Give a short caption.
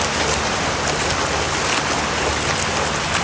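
Open water swimmers' front-crawl strokes splashing in lake water, many short splashes over a steady wash of moving water. Underneath runs a steady low motor hum.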